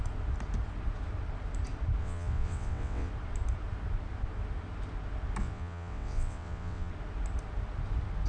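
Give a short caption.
Computer keyboard being typed on.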